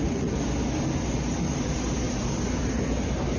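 Steady noise of a jet airliner running on the apron: a constant low rumble under an unchanging high whine.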